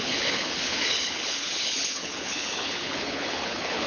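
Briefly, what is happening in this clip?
Freight train of multilevel autorack cars rolling steadily past close by: continuous wheel and rail noise with a clickety-clack.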